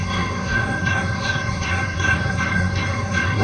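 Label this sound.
crossing bell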